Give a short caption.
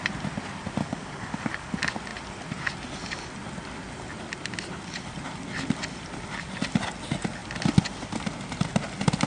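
Hoofbeats of a Holsteiner mare cantering on a sand-and-gravel arena footing.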